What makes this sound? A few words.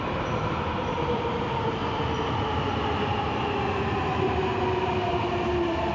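electric train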